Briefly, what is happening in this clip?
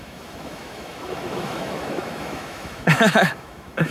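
Waves washing on a beach with wind buffeting the microphone.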